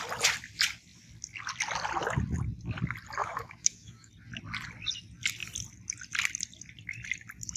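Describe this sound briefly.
Water splashing and sloshing as a cast net is hauled up out of shallow water, with water streaming and dripping from the mesh.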